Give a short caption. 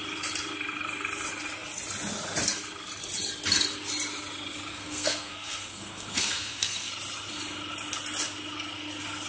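Paper plate making machine running: a steady hum with irregular clicks and clattering knocks throughout.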